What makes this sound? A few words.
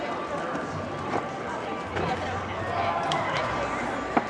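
wooden blocks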